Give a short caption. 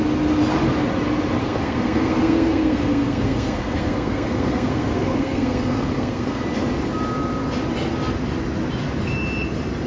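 Automated container crane working over a semi-truck to lift the container off its chassis: a steady machinery drone whose motor pitch slowly rises and falls.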